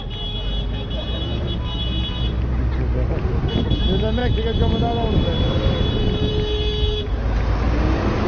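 A large tractor's diesel engine running as it pulls a float past, with a shrill, steady, whistle-like tone that sounds on and off and a horn toot about six and a half seconds in. Shouts and voices from the crowd are heard over it.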